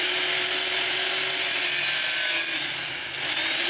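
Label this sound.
angle grinder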